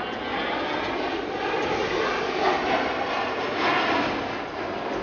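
Jet engine noise of a HAL Tejas fighter, its General Electric F404 turbofan giving a steady rushing roar that swells slightly through the middle and eases a little near the end.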